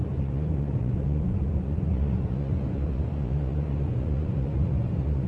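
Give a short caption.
Steady low hum with a faint, even background of room noise, typical of a sound system's mains hum picked up through an open microphone.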